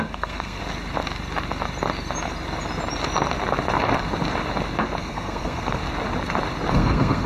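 Car tyres rolling slowly over a dirt track strewn with dry leaves, twigs and gravel: a steady crunching crackle full of small pops.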